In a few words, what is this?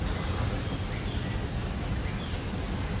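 bird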